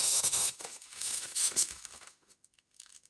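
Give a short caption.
Protective plastic film being peeled off a clear plastic pencil board, making a crackling, tearing sound. It comes in a couple of long pulls.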